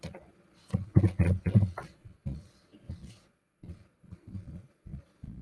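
Computer keyboard being typed on: an irregular run of dull keystroke taps, densest about half a second in, then single taps a few tenths of a second apart.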